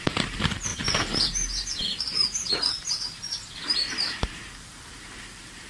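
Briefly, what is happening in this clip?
Starling singing: a run of quick, high squeaky chirps and whistles, with a sharp click just before it starts and a couple of fainter clicks later.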